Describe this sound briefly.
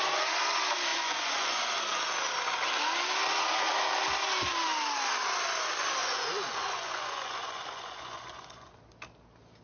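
Electric Craftsman chainsaw running and cutting into a tree stump, its motor whine over the hiss of the chain in the wood. The whine winds down each time the trigger is let off and spins back up when it is squeezed again, a few times over.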